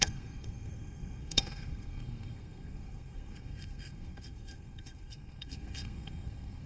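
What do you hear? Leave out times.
Machete blade whittling a small wooden stick by hand.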